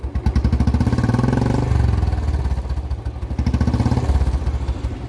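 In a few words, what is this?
motorcycle exhaust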